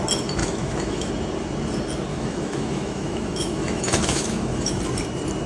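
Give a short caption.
A pet parakeet bathing in a shallow ceramic bowl of water: quick light splashes and droplet spatter with small clicks against the bowl as it flaps and shakes.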